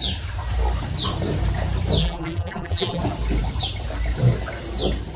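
Pigs eating wet feed at a trough, with irregular chomping and slurping. A high falling chirp repeats about once a second over a steady high-pitched whine.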